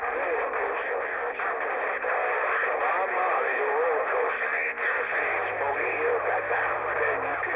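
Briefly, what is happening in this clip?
Cobra 148 GTL CB radio's speaker receiving distant stations: thin, narrow-band radio voices that run on unbroken and too garbled to make out.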